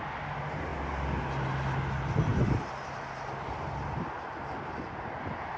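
Steady rumble of road traffic mixed with a taxiing jet airliner's engines at low power. A vehicle engine's low hum runs through the first part, with a brief louder low rumble about two and a half seconds in.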